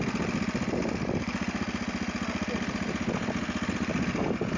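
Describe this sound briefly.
A car on the move: a steady engine and road hum.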